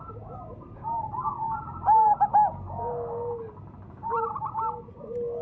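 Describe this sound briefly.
Zebra doves (perkutut) cooing.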